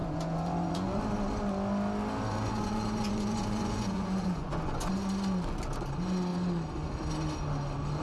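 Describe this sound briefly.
Renault Clio Sport F2000 rally car's 2-litre four-cylinder engine at full effort on a rally stage, heard from inside the cabin. The engine note climbs and drops again and again through gear changes, braking and hard acceleration.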